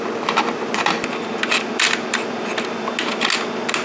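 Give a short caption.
Irregular small metallic clicks and taps, sometimes several in quick succession, as a socket tool and fingers loosen the nut on an amplifier's speaker binding post. A steady low hum runs underneath.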